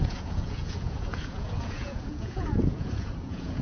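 Outdoor street ambience: low wind rumble on the microphone, with faint talk from passers-by.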